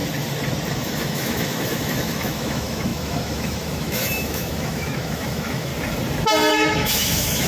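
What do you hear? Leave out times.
Two trains running side by side.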